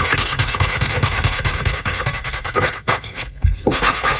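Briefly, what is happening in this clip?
Felt-tip marker scribbling quickly back and forth on paper, filling in a large area of colour.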